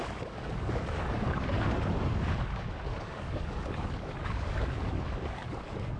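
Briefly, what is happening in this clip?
Wind buffeting the microphone over the wash and splash of choppy sea water, a continuous rough rumble that rises and falls.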